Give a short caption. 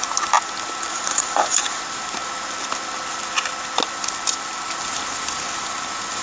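Steak and sliced onions frying in a hot cast-iron skillet: a steady sizzle full of small crackling pops, with a few sharp clicks.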